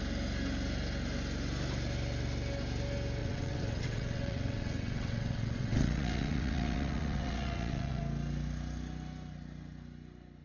Sound effects > Other mechanisms, engines, machines
A Scag V-Ride III Fuel Injected lawnmower starting and driving away.